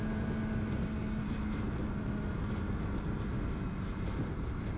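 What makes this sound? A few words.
motorcycle engine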